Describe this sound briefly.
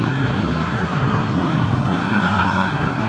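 Douglas DC-3's twin radial piston engines droning as it comes in low and lands.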